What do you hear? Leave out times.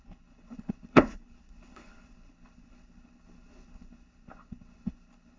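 Tarot cards being drawn from the deck and laid onto a wooden tabletop: a series of light taps and card clicks.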